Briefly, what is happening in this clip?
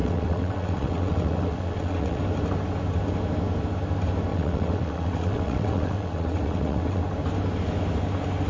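Hoover Vision Tech condenser tumble dryer and Samsung washing machine running together mid-cycle: a steady, unchanging machine hum with a strong low drone.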